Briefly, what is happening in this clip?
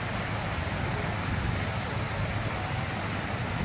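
Burst underground water main shooting a geyser of muddy water into the air: a loud, steady rush of spraying water falling back onto the street.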